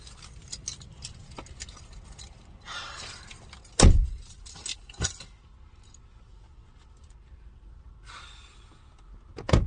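Small items jingling and rattling as they are handled inside a car, with two heavy bumps, one about four seconds in and one near the end.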